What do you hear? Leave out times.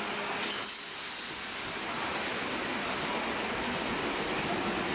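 R44 New York City subway train pulling out of the station and accelerating past, with steady wheel and rail noise and a faint whine from the traction motors rising in pitch.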